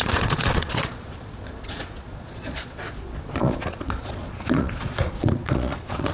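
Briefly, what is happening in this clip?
Two plastic bench scrapers chopping cold butter into corn flour mix in a glass bowl.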